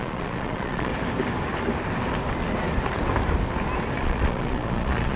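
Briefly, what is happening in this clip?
Outdoor park ambience heard while walking: faint distant voices, with wind gusting on the microphone in several heavy rumbling surges.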